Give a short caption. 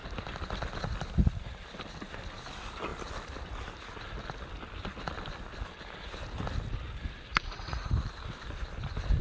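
Mountain bike riding down a rough dirt singletrack: a continuous low tyre rumble with frequent sharp rattles and knocks from the bike, and wind on the microphone.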